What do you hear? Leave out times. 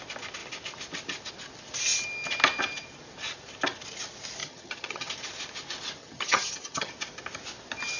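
Dishwasher beeping in the background.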